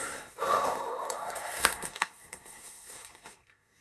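A man blowing out a long, tense breath through pursed lips, with a couple of sharp clicks near its end. Then faint rustling of paper packaging being handled.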